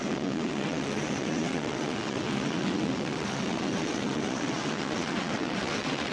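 Ocean surf breaking and washing in, a steady rushing noise that swells and eases, with wind on the microphone.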